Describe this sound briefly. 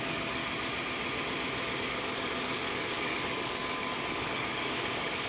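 Steady, loud drone of a ship's engine-room machinery running, with several constant hums over a dense mechanical noise.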